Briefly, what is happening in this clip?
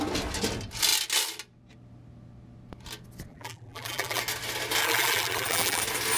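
Coins being emptied from a snack vending machine's coin box into a bag.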